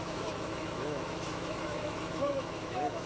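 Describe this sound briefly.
Small petrol engine of a concrete curb-extruding machine running steadily under load as the machine lays curb, with voices in the background.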